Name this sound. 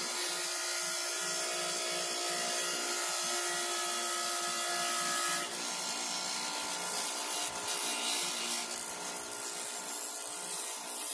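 bench grinder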